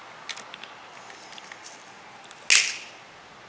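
Small hand cutters snipping excess wick on a rebuildable dripping atomizer: one loud, sharp snip about two and a half seconds in, after a few faint clicks of handling.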